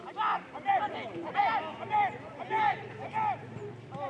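Footballers' voices shouting on the pitch during an attack on goal: about six short calls, each rising and falling in pitch, roughly every half second. A faint steady low hum runs underneath from about a second in.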